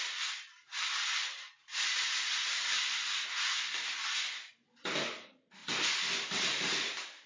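Crushed-stone aggregate rattling and grinding in a galvanised-iron test sieve shaken by hand over a metal pan, in several bouts of shaking separated by brief pauses. This is hand sieving to separate the aggregate retained on the 10 mm sieve.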